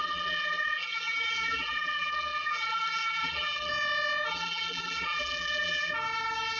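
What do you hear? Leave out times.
German two-tone fire engine sirens sounding continuously, alternating between a high and a low note.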